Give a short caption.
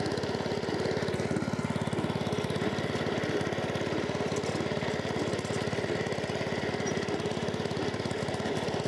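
Self-propelled cylinder lawnmower's small petrol engine running steadily as the mower is worked across the grass, on a new carburettor with its mixture screw leaned to about three and a half turns out.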